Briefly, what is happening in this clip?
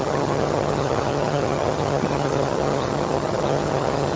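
Steady outdoor rushing noise, like wind or a flowing creek, with faint bird calls over it.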